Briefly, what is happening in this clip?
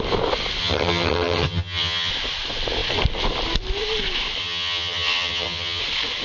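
Water rushing and a rider sliding through an enclosed water slide tube, with several sharp knocks as the body bumps against the tube walls.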